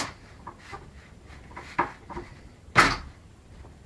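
Mail coming through a door's letter slot: envelopes scraping and rustling through the slot and being batted by cats, heard as a handful of short rustles and clacks, the loudest about three seconds in.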